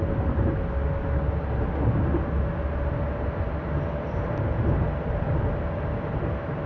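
ICE high-speed train leaving the station, its carriages rolling past with a steady low rumble and a constant hum. A faint click comes about four and a half seconds in.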